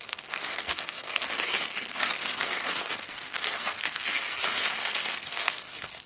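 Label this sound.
plastic bag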